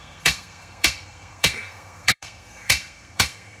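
A hammer striking the top of a rigid PVC fence post, six blows about two every second, driving it into the ground. The post has struck solid rock and is not sinking to its 16-inch depth mark.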